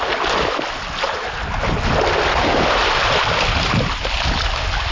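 Shallow sea water splashing and washing over coral reef rocks as a hooked fish is brought in, with wind on the microphone. The splashing grows louder for a second or so in the middle.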